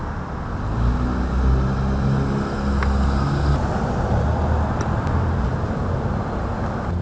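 Street traffic noise with a motor vehicle engine running close by, a steady low hum that shifts in pitch.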